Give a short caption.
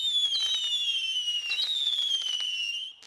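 A consumer firework battery ("Grand Spectacle") firing whistling shots.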